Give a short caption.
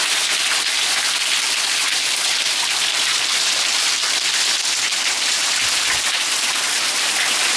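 Heavy downpour: dense rain hissing steadily as it pelts a paved terrace, its furniture and the garden beyond.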